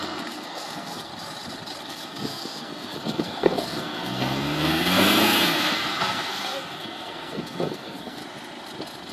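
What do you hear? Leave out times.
Land Rover 4x4 engine revving hard in three surges, each rising in pitch, as the vehicle drives through a deep, water-filled mud rut. The two strongest surges come with a rush of tyres churning mud and water.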